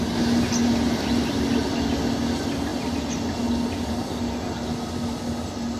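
Eastern Railway EMU suburban electric train running along the track, a steady rumble with a constant low hum, slowly fading as it draws away.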